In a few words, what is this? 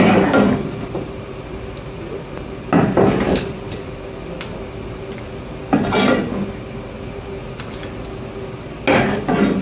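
spoon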